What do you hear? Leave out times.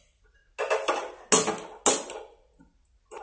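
Metal cookware clanking as a kadai (wok) and pots are handled and set down: a string of sharp, irregular knocks with brief metallic ringing.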